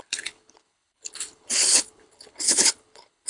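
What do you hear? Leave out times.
A person slurping noodles in black bean sauce close to the microphone.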